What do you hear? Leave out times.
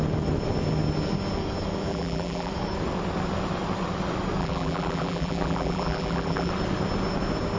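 A DJI Phantom quadcopter's motors and propellers humming, heard up close from the camera on the drone, with rushing prop wash. The hum changes pitch a few times as the motor speeds shift, under a steady high-pitched whine.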